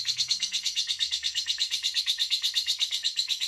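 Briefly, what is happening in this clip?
A lovebird's long, rapid, high-pitched chattering trill.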